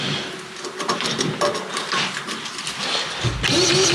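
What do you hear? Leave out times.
DeWalt cordless grease gun motor running in three long bursts, a steady fast-pulsing whir, pumping grease into the kingpin grease fittings on a dump truck's front axle. Quieter rattling and handling noise comes between the bursts.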